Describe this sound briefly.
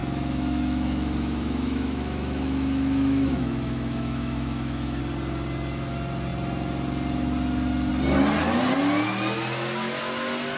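LT4-swapped OBS Chevy truck's supercharged V8 running on a chassis dyno, holding a steady note in sixth gear.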